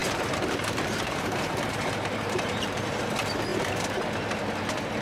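Inside the cab of a diesel semi-truck at road speed: a steady engine drone and road noise, with scattered small clicks and rattles.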